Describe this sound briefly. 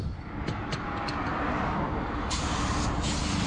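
Pneumatic impact wrench working the wheel nuts of a truck wheel during a puncture repair.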